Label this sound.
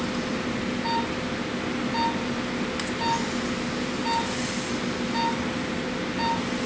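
patient monitor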